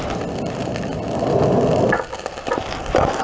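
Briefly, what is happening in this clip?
A spoon scraping and stirring in a small metal saucepan of food frying on a camping stove, with a sizzle under quick, irregular strokes.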